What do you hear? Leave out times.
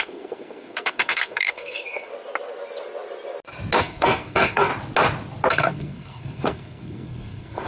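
Wooden parts and tools being handled while glued boards are fitted together.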